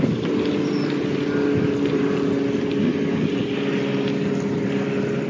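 Steady hum of an engine or motor running at a constant speed.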